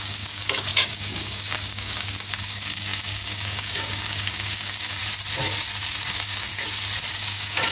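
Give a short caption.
Sliced green chillies and onion sizzling in hot oil on a flat tawa griddle, a steady hiss, with a metal spoon clicking and scraping against the griddle as the vegetables are stirred.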